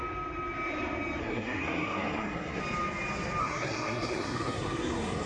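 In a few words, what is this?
jet airliner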